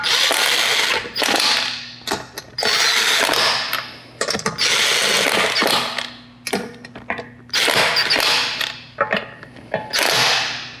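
Impact wrench running lug nuts onto a wheel in about six short bursts, each starting sharply and fading over about a second as the trigger is let go, with short clicks between them. The nuts are only being snugged, not torqued down.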